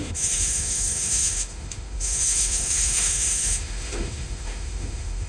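Aerosol can of Cre-Oil penetrating oil spraying in two hissing bursts of about a second and a half each, soaking the lifters of a seized engine.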